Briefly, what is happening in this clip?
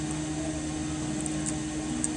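Steady motor hum with hiss, like a small blower running.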